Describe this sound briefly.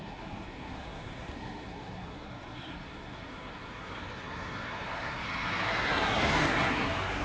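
Highway traffic passing close by: a tourist bus, cars and a truck each swell and fade as they go past, with tyre noise on the wet road surface.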